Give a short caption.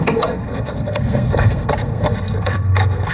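Fingers unscrewing small hand-tight bolts on a plastic engine cover: irregular light clicks and scraping of metal and plastic, over a low steady hum.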